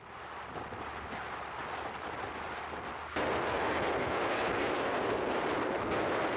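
Wind rushing and buffeting over the microphone on a moving vehicle, over road and traffic noise. About three and a half seconds in it suddenly gets much louder and stays loud.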